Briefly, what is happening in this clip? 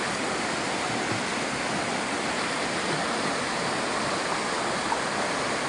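Small waterfall pouring over rocks into a pool.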